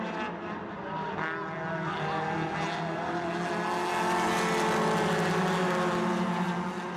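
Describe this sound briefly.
A pack of tuner-class race cars racing around a short oval, their engines running together as one loud, unbroken sound.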